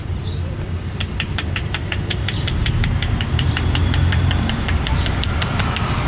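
Fast, even slapping of a street barber's hands on a man's head during an Indian head massage, about six sharp pats a second, starting about one and a half seconds in and stopping near the end. Low street traffic rumble runs underneath.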